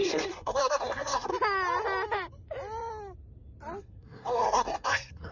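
Baby laughing in high-pitched squealing runs of quick pulses, then a quieter stretch and another loud burst of laughter near the end.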